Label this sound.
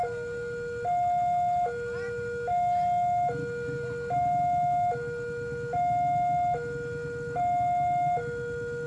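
level crossing alarm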